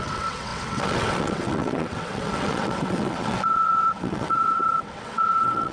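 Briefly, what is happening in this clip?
Reversing alarm of a wheel loader beeping.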